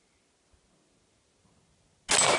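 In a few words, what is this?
pistol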